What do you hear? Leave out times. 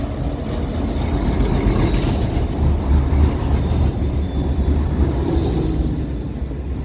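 Two trams pass on the rails in turn.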